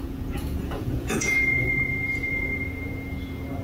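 A light strike about a second in, followed by one clear high ringing tone that fades away over about two and a half seconds, over a steady low room hum.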